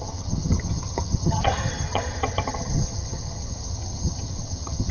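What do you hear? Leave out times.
Insects buzzing steadily at a high pitch, with a few sharp knocks of a tennis ball struck and bouncing.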